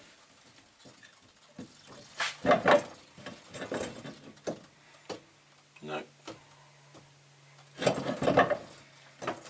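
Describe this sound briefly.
A copper hammer tapping the drill motor's steel pivot pin through its mounting holes. It starts with a few separate blows.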